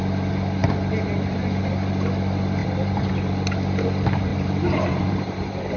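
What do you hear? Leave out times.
A steady low mechanical hum from an unseen machine, with a few sharp thuds of a basketball bouncing on a concrete court.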